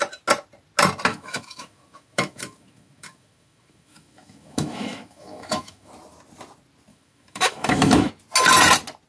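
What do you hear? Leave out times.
Irregular small plastic clicks and taps from hands working on the opened CD mechanism of a micro hi-fi.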